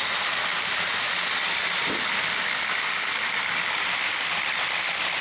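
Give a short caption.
Several battery-powered TrackMaster toy trains running together on plastic track: a steady whirring clatter of their small motor gearboxes and plastic wheels.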